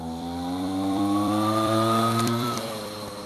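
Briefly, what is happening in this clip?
50 cc gas scooter engine running at high revs as it passes.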